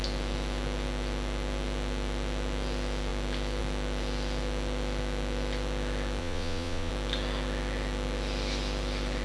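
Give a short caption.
Steady electrical hum made of a stack of even, unchanging tones, with a few faint clicks scattered through it.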